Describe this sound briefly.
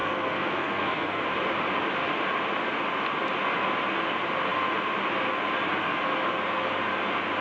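Steady drone of running industrial machinery.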